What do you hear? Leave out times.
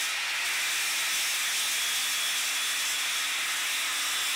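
Angle grinder with a solid-backed BCM fibre disc grinding the face of a damascus steel bar flat, running loudly and continuously, its motor note wavering slightly as it is pressed into the steel.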